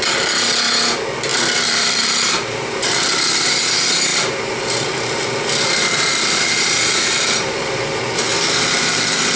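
A gouge cutting a small wood blank spinning on a lathe, truing up its bandsawn, not-quite-round edge: about six cutting passes of one to two seconds each, with short breaks between them, over the steady hum of the lathe.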